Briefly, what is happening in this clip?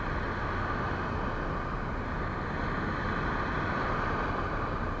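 Steady rush of surf on a beach, mixed with wind on the microphone.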